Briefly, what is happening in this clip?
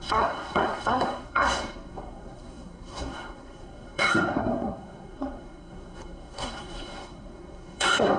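Kitchen knife chopping apples on a wooden cutting board: irregular knocks of the blade striking the board, with a few brief ringing clinks among them.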